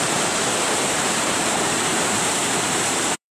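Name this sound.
rushing water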